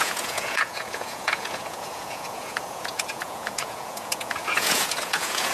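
Rustling and a few sharp clicks from hands handling a string of battery-powered Christmas lights against a wall of wooden poles. The loudest clicks come about half a second in and again about five seconds in.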